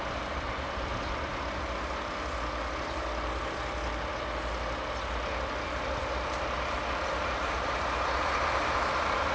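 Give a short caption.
A train moving through a station yard.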